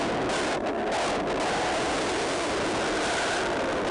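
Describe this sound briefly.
Loud, steady rushing noise picked up by a camera riding on a 6S electric RC buggy as it drives on a wet road: wind on the microphone mixed with the car's driving noise, with no clear motor tone.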